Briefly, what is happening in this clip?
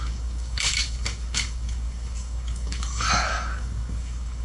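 Plastic RC truck suspension parts being handled, with a few sharp clicks.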